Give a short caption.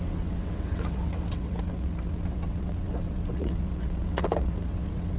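Scissors snipping excess batting: a few faint scattered clicks.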